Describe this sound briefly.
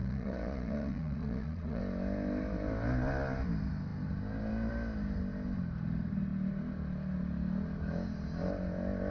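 Dirt bike engine running as heard from the rider's helmet, its pitch rising and falling with the throttle over a rough dirt trail, with clattering from the bike.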